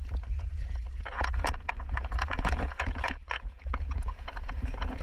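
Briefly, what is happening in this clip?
Water sloshing and splashing against an action camera's waterproof housing held at the sea surface, with a heavy low rumble and many sharp knocks and clicks as the housing moves in and out of the water.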